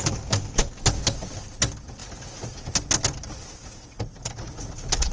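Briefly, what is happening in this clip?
Hailstones pelting down: a dense, irregular clatter of sharp clicks and ticks as they strike close by, over the steady hiss of the storm.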